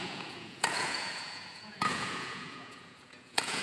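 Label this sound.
rally hits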